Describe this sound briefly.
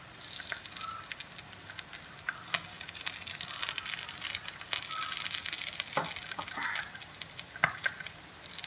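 Batter sizzling and crackling in a hot frying pan as more is ladled over a folded pathiri.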